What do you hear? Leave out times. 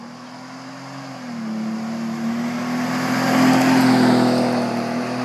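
1999 Ford Explorer's 4.0-litre SOHC V6, fitted with an aftermarket dual exhaust and tips, accelerating past in a driveby.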